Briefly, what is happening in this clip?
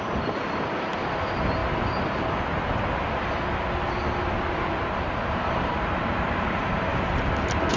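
Diesel freight trains passing.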